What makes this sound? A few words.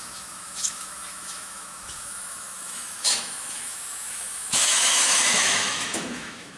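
vacuum press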